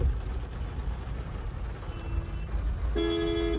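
Car horns honking in stop-and-go traffic, heard from inside a car: a faint short honk about two seconds in and a louder honk of about half a second near the end, over the steady low rumble of engine and road.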